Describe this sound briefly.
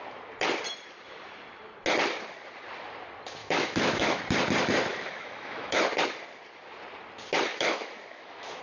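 Gunfire from several shooters at a shooting range: irregular single shots and quick strings of shots.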